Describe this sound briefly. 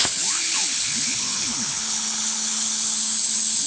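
CNC plasma cutter cutting steel plate: the arc gives a loud, steady hiss, and the gantry motors whine up and down in pitch as the torch moves.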